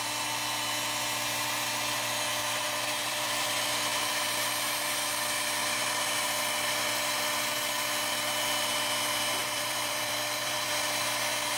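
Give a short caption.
CNC woodworking machine running its router spindle and cutting into a turned wooden spindle: a loud, steady machine whine over a constant low hum.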